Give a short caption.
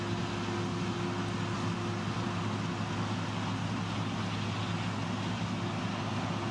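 John Deere combine harvester running steadily while harvesting: a constant low engine hum with a fainter higher tone over it, under an even mechanical rushing noise.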